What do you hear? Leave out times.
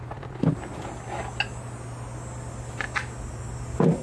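Scattered clicks and knocks as screws come out of a shop vacuum's plastic motor housing.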